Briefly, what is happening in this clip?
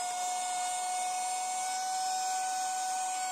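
Vacuum cleaner running steadily: a constant motor whine over the rush of air drawn in through the nozzle.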